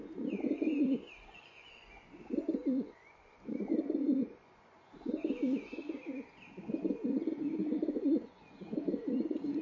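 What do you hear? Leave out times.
Pigeons cooing.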